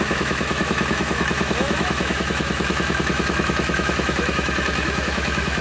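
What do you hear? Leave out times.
Petrol tamping rammer (jumping-jack compactor) running and pounding dirt fill, its small engine driving a rapid, steady machine-gun-like hammering of the foot on the ground.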